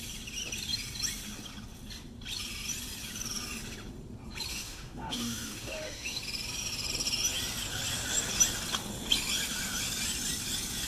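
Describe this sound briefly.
Radio-controlled truck driving and drifting on pavement: its motor whines up and down in pitch with the throttle, mixed with tyre squeal. The sound cuts out briefly a few times.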